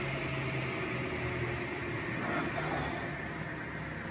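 Steady whirring hiss with a faint low hum from a running motor.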